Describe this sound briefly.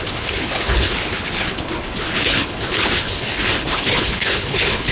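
Bubble wrap being peeled slowly off the top of a soap loaf by gloved hands.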